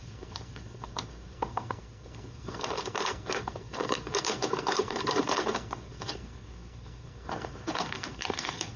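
Foil-laminate MRE entrée pouch crinkling and rustling as it is squeezed and shaken to empty beef brisket in gravy onto a metal tray. The rustling comes in two spells: a longer, louder one about three seconds in and a shorter one near eight seconds.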